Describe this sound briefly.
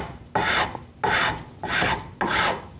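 Sandpaper on a hand sanding block rubbed back and forth along the rounded-over edge of a wooden rocking-chair rocker, about eight even rasping strokes. This is the final smoothing of the profile after card scraping.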